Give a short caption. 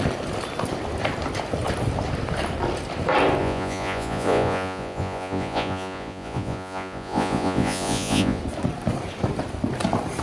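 Hooves of saddled mules walking on soft arena sand: muffled, irregular footfalls.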